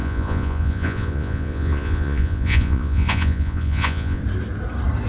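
Cats and kittens chewing raw chicken from a tray, with a few sharp clicks and ticks of teeth and food, the clearest three between about two and a half and four seconds in.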